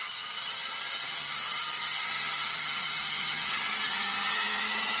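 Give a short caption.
Electric hand mixer's motor whining as its beaters whip cream, the pitch rising steadily and the sound getting louder as the supply voltage is turned up.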